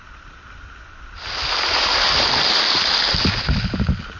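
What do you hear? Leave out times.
Fast-flowing flooded cave river.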